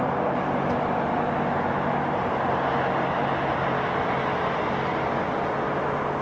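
Jet airliner on final approach heard from a distance: a steady engine drone with a low hum underneath, easing slightly in level.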